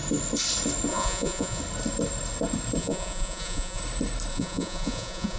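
Light, irregular taps and knocks of writing an equation on a board, about two or three a second, over a faint steady high whine.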